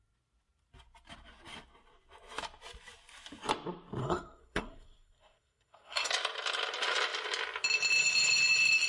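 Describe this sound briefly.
Roasted peanuts poured out of a bread maker's metal baking pan onto a ceramic plate.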